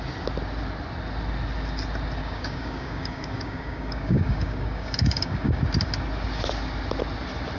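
Steady low hum inside a Mazda CX-5's cabin, with a few soft knocks and faint clicks about halfway through as the dual-zone climate control's temperature dials are turned.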